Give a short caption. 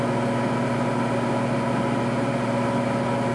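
Rival microwave oven running: a steady, unchanging hum, with no pops or bangs.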